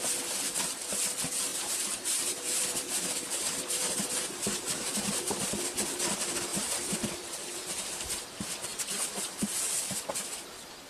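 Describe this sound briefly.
Dry hay rustling and crackling in irregular bursts as it is stuffed into a wooden baling box and trampled down underfoot.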